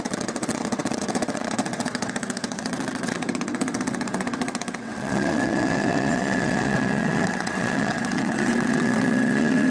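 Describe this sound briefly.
Type 90 and Type 74 main battle tanks on the move.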